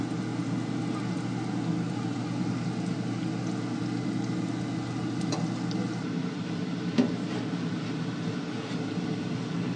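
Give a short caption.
Deep-fryer oil sizzling steadily around a batch of small balls of dough, over a steady low hum. A few sharp metallic clicks of tongs against the fryer or strainer stand out.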